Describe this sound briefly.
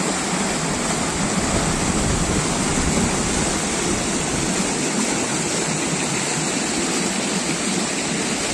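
Snowmelt-fed seasonal mountain waterfall in spate, with a steady, even rush of falling water.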